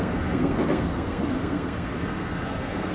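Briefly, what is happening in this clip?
Keikyu Main Line local train pulling away.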